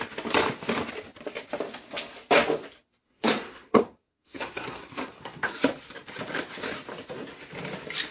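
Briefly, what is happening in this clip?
Cardboard gift boxes being pulled open and handled: irregular rustling, tearing and scraping of card, with knocks and clinks of glass bottles set down on a hard counter.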